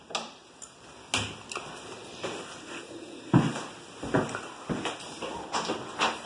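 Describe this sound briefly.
Footsteps and phone handling noise in a small room: scattered light knocks and clicks.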